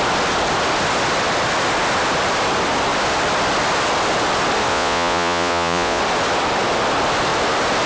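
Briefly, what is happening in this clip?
Loud, steady wind rush over the microphone of a camera on a moving scooter, with no distinct engine note standing out.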